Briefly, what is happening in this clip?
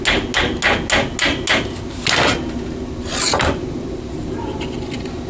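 Hammer blows on metal in several runs of sharp strikes.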